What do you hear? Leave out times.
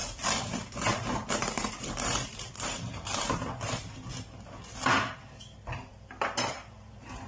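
A knife sawing through the crust and crumb of a homemade loaf of bread, in two cuts of several back-and-forth strokes with a crackly, scraping sound. Each cut ends in a sharp tap as the blade comes through onto the wire cooling rack.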